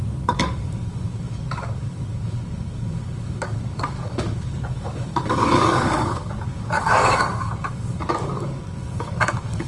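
Plastic toy ducks set down and moved about on a tabletop: scattered light taps and clicks, with two louder stretches of scraping and rubbing about five and a half and seven seconds in as they are slid into place.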